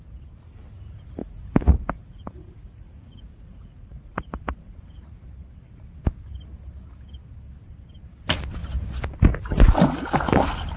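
Water splashing and churning as a hooked fish thrashes at the surface, starting suddenly about eight seconds in after a quiet stretch broken only by a few faint ticks.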